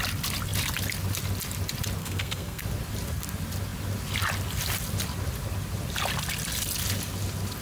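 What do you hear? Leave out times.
Hands squelching and sloshing through wet mud in a drained pond, in irregular short bursts over a steady low hum.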